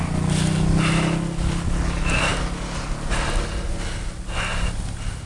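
Cyclist breathing hard, heavy breaths about once a second, while grinding up a steep climb in a low gear. A low steady hum runs underneath and fades away.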